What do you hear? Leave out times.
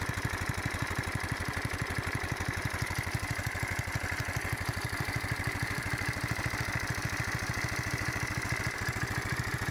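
ACME AL300 single-cylinder air-cooled kerosene stationary engine running, with a fast, regular firing beat.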